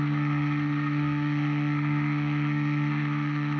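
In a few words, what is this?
motorcycle engine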